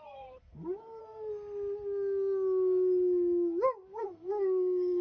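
Black German Shepherd puppy howling. One howl trails off downward, then a new howl slides up and holds one long, slowly falling note, wavering into a few short yelps about four seconds in before carrying on.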